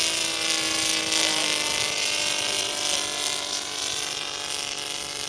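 Saito three-cylinder radial four-stroke engine of a flying RC scale Deperdussin model running steadily, an even engine drone with many steady overtones, easing off slightly in loudness in the second half.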